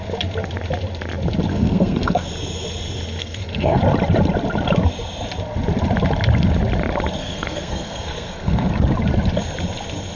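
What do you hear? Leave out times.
Underwater water noise, muffled.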